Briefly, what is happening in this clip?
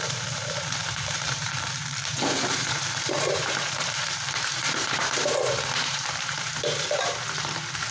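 Rice frying in a wok over a gas burner: steady sizzling, with a spatula scraping and knocking against the pan as the rice is stirred.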